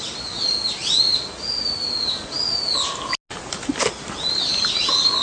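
A wild songbird singing faintly, a series of short whistled notes that dip down and swing back up, about two a second, broken by a brief gap in the middle. A sharp click near the end.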